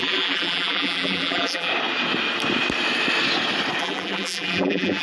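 Steady whirring vehicle noise with no clear pitch.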